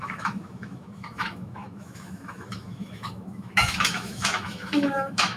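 Steam iron pushed over a sheet of coffee-dyed paper, with light knocks and scrapes. About three and a half seconds in, louder paper rustling as the pressed sheet is picked up and handled.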